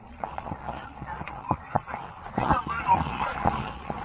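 Metal cutlery tapping and clinking against a plate in short, irregular strikes, a few a second, with faint voices in the background.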